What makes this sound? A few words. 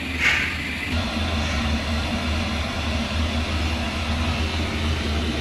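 screw press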